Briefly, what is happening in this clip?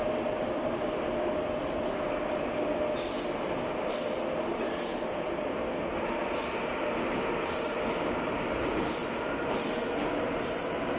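Ezh3-type metro train running between stations, heard from inside the passenger car.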